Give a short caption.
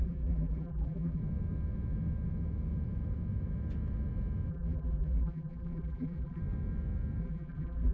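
Airbus A319 jet engines heard from inside the cabin, spooling up to takeoff thrust.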